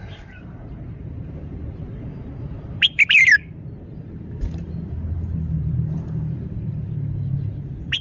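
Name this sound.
bulbul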